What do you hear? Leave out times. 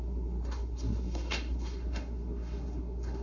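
Steady low room hum with a few light, sharp clicks and taps of tarot cards being handled.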